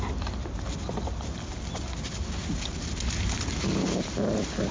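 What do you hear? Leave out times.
Labrador puppies' small vocal sounds.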